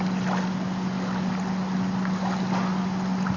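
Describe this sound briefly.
A steady low hum over a faint even background wash, with a few faint ticks scattered through it.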